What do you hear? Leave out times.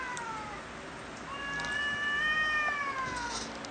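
Two cats in a territorial standoff, yowling: two long drawn-out wails.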